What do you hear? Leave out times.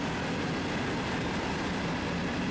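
Freight train of empty hopper and gondola cars rolling past on the rails: a steady, loud rumble of steel wheels on track.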